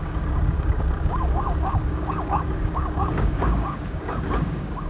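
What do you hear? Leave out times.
A plains zebra calling.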